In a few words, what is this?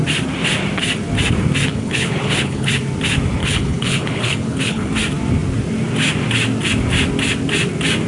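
spray bottle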